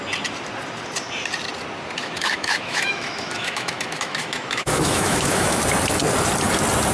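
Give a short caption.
A small trowel scraping and tapping wet cement between rocks, in a run of sharp clicks.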